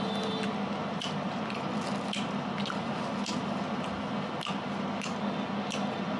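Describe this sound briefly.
Close-up chewing of roast duck.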